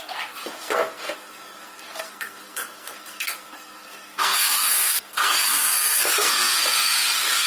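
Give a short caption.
Clinks and knocks of a small wooden table lamp with glass panels being handled while a bulb is fitted inside it. Later come scattered quieter taps.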